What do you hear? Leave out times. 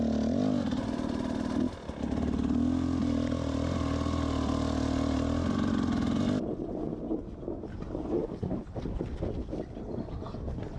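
Husqvarna TE300 single-cylinder two-stroke enduro engine revving up and down under the throttle while the bike is ridden over rough trail.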